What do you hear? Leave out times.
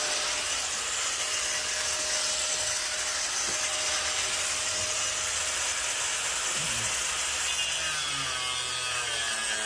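An electric abrasive cut-off wheel grinding through a hardened steel rod, its motor tone sagging and recovering as pressure on the cut changes.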